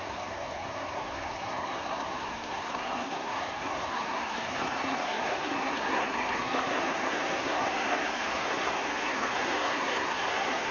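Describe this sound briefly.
A 10mm-scale model of a Stanier Coronation Pacific locomotive and its coaches running on garden track, giving a steady rushing running noise. It grows louder as the train comes past close by.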